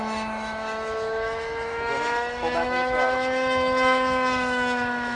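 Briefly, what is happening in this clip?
Hangar 9 P-51 PTS radio-controlled model plane flying overhead, its engine holding a steady drone.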